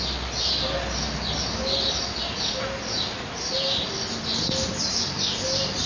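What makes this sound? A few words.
chirping animal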